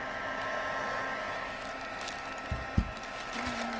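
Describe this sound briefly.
Handheld craft heat gun running steadily: a fan whine over the rush of hot air, melting the candle's wax so the tissue-paper image sinks into it through the wax paper.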